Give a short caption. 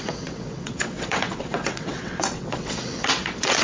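Snack-mix bag crinkling and rustling as it is opened and handled, in scattered sharp crackles.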